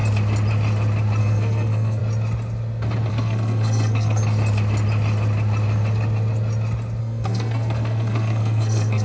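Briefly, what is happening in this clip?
Diesel engine of a heavy earthmoving machine working under load.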